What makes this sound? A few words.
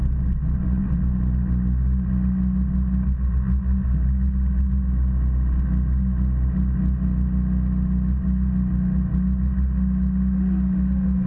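motorcycle engine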